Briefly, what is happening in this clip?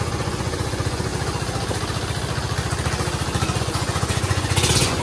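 Hand tractor's engine running steadily as it tows a loaded passenger trailer along a dirt farm road.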